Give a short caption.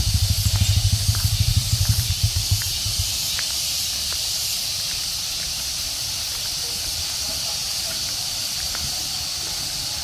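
Steady high-pitched drone of insects in the countryside.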